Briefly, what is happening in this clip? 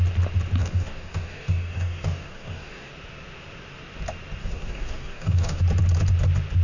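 Typing on a computer keyboard.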